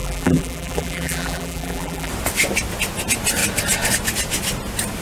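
Small handling sounds of clay and craft tools on a work surface: a single knock about half a second in, then a run of light, scratchy clicks and rubbing.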